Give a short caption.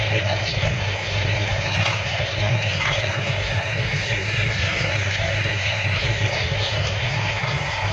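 Water sloshing and splashing as a man wades through a shallow canal and gropes through the water by hand for tilapia, over a steady low hum.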